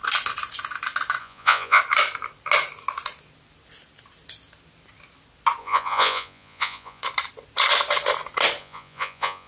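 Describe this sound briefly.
Slime being worked by hand, giving bursts of sticky crackling and clicking with short pauses between.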